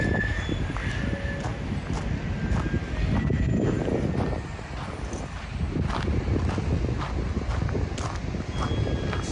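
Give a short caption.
Footsteps walking on a beach of crushed dolomite sand, with a low, uneven rumble of wind on the microphone.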